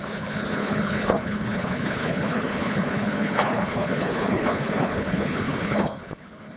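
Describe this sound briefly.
Hydraulic scrap shear of a 2003 Sierra shear/logger/baler cutting scrap steel: loud metal clanks and bangs as the shear blade bites and cut pieces drop, over the steady running of the machine.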